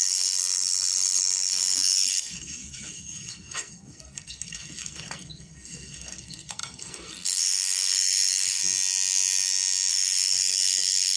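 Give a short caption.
Tattoo machine buzzing steadily as its needle works ink into skin.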